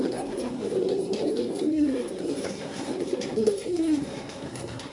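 Domestic pigeons cooing in a loft, several birds at once in overlapping low, rolling coos that go on without a break.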